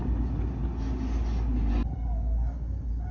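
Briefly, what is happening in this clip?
Volvo EC210DL excavator's diesel engine running steadily as the machine swings its long-reach arm and digs, with scattered knocks from the arm and bucket.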